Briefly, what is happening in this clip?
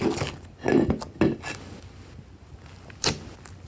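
Hands squeezing, pressing and stretching glossy slime as glitter and foam beads are mixed in, making irregular sticky clicks, pops and crackles that come in clusters with short quieter gaps.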